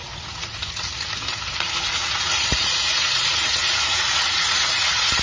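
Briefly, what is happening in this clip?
Raw chicken pieces sizzling in hot oil with fried onion and whole spices in a pan, with a few light knocks.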